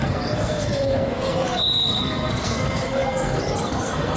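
Basketball game in a gym: a ball dribbling on the hardwood court amid players' voices, with one short, high-pitched squeal about two seconds in.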